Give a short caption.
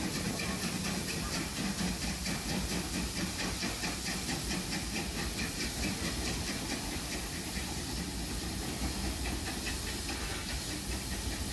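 Steam locomotive working.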